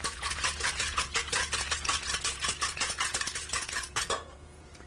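Wire whisk beating eggs in a stainless steel mixing bowl, its wires clicking rapidly against the metal; the whisking stops a little after four seconds in.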